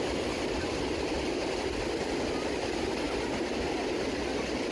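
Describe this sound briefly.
Steady wash of ocean surf breaking and running up a sandy beach.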